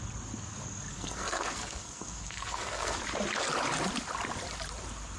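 Steady low rush of the flooded creek's flowing water. Two brief noisy swishes come about one and a half and three and a half seconds in, the second louder.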